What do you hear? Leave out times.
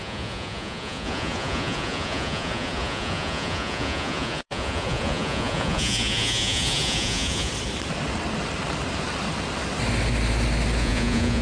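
Steady rush of a city stream in flood, fast rain-swollen water running high between its banks and over a weir. The noise changes abruptly a few times.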